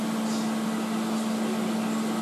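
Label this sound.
MIG welder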